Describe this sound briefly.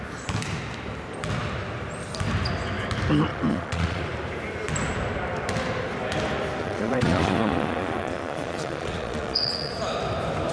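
Basketball bouncing on a hardwood court as it is dribbled up the floor, mixed with voices and short high squeaks, all echoing in a large, nearly empty gym.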